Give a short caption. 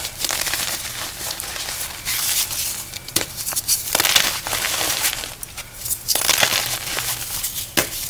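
Soft, powdery blocks of cornstarch or gym chalk being crushed, an uneven run of crisp crunches and crackles with several louder crunches scattered throughout.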